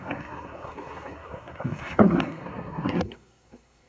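Canoe paddles dipping and pulling through lake water, with irregular splashes and knocks, the loudest a little after two seconds in. The sound cuts off suddenly near the end.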